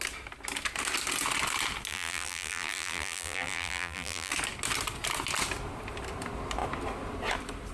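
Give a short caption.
Clear plastic wrapping around an action figure crinkling and crackling as it is handled.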